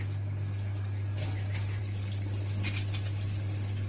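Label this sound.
pouring water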